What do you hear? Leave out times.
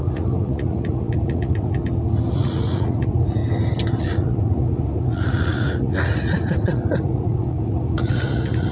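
Diesel locomotive idling with a steady low hum.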